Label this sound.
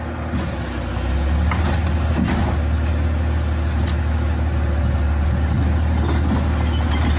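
garbage truck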